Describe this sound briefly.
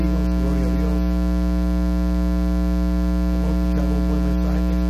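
Steady electrical mains hum, a low buzz with a stack of overtones that never changes.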